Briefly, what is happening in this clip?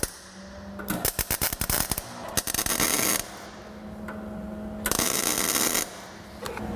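MIG welder laying tack welds on a steel exhaust cutout flange.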